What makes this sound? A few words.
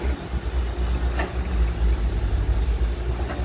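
excavator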